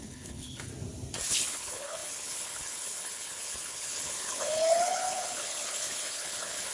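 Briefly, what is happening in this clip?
Plasma cutter torch cutting steel plate on a CNC plasma table.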